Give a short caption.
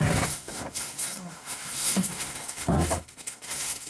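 A portable plastic dehumidifier being handled and shifted about by hand: scattered knocks and bumps of its casing with some rubbing.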